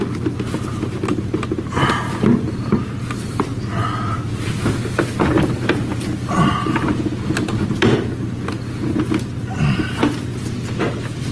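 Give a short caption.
Scattered small knocks, clicks and rustles of plastic air-box parts, rubber boot and hoses being handled and pushed into place on an ATV.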